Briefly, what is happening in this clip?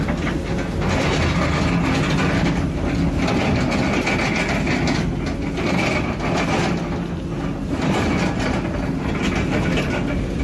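Heavy construction machinery running steadily, with repeated clanks and scrapes throughout.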